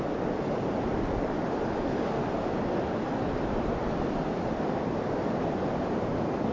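A river's flowing water making a steady rush.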